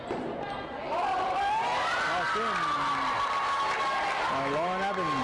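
Basketball game sounds in a gym: a ball bouncing on the hardwood and spectators calling out. The sound grows fuller after about a second. From about one and a half seconds in, one long high held call or tone sounds over it.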